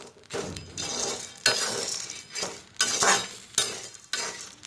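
Metal spatula stirring black chickpeas through hot salt in a metal kadhai as they dry-roast: repeated gritty scraping and rattling strokes, about one or two a second.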